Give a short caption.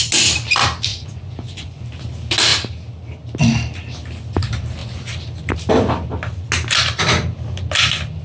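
Irregular clicks, knocks and short clattering noises from hand work on vinyl cove base: a knife cutting the strip, pieces shifted on the floor, and a caulk gun laying beads of adhesive. A steady low hum runs underneath.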